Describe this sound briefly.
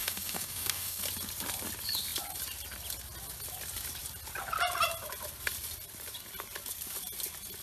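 Pekin ducklings peeping and pecking at feed in a steel bowl, a steady crackle of small ticks.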